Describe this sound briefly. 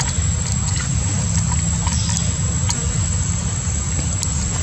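Outdoor background: a steady low rumble under a thin, steady high-pitched insect whine, with a few scattered sharp clicks.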